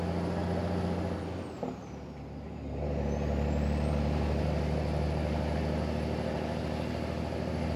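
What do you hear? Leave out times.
International 9900i truck engine pulling under load, heard from inside the cab.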